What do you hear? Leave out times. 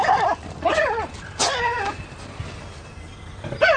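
Tasmanian devils screeching: a series of wavering, high-pitched calls.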